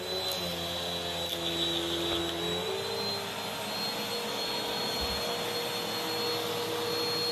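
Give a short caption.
BISSELL CleanView Swivel Pet Rewind upright vacuum (model 2258) running on carpet, its motor pitch shifting slightly up and down as it is pushed and tilted.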